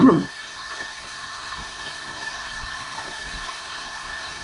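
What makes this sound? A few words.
cough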